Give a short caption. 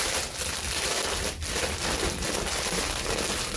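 Clear plastic packaging bag crinkling and rustling as it is handled, opened and a shirt is pulled out of it.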